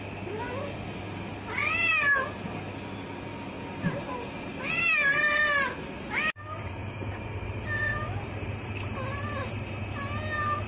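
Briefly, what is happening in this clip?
Tabby cat meowing to be fed.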